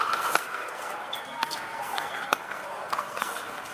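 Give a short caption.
Pickleball paddles hitting plastic balls, sharp pops at irregular intervals from several courts, over a steady background babble of many players' voices.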